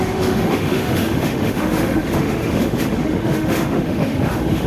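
Passenger train running at speed, heard at the open side of a moving coach: a steady loud rumble of wheels on track, with a few clacks from the wheels over rail joints.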